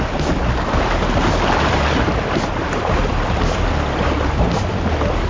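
Wind buffeting the microphone over choppy open water, with waves lapping and a steady low rumble underneath.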